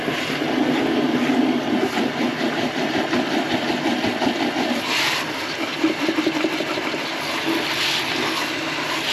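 Kitchen faucet running steadily into an air filter held under the tap over a steel sink, a continuous rush of water. There are moments of louder splashing about halfway through and twice near the end.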